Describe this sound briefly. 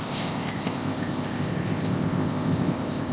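Steady outdoor background noise.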